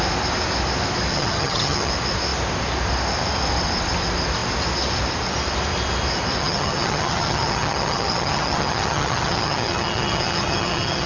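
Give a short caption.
Outdoor ambience: insects chirring steadily in a high, even trill over a low rumble.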